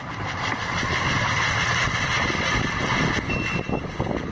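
A small boat's 40-horsepower outboard motor running at low speed, mixed with wind noise and waves splashing on choppy sea, a loud steady rumble.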